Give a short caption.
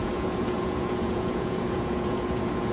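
Steady machine hum with several steady tones, like a room appliance running.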